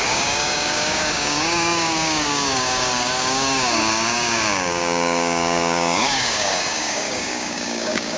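Small engine running at high revs, its pitch wavering up and down, then dropping sharply about five and a half seconds in and settling to a lower, steady hum.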